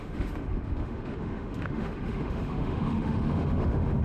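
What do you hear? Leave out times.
Zero 10X electric scooter and its trailer rolling over a bumpy, stony gravel road: a steady rumble of tyres on stones, with sharp knocks from bumps several times.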